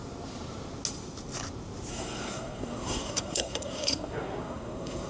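A few faint, sharp metallic clicks and clinks of hand tools and suspension hardware being handled, about half a second in and twice more past the halfway point.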